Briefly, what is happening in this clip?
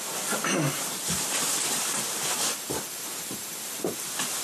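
A person shifting and settling in an upholstered armchair: scattered knocks and creaks of the chair, with clothing rustle.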